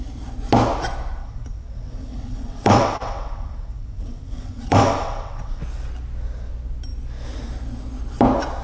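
Chef's knife striking a plastic cutting board four times, about two seconds apart, as strips of skin are sliced off a cucumber.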